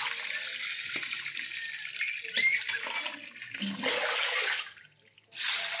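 Water poured from a plastic bowl splashing onto a heap of cooked corn kernels (nixtamal) on a wire-mesh screen as they are washed and rubbed by hand. The splashing comes unevenly and stops briefly about four and a half seconds in.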